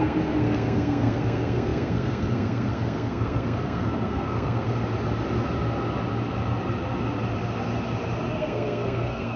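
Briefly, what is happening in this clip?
Electric multiple-unit commuter train running into the platform and slowing.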